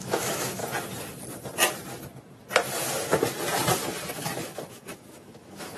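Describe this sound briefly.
Cardboard box rustling and scraping in irregular bursts as a person shifts about inside it and pushes hands through its cut-out holes.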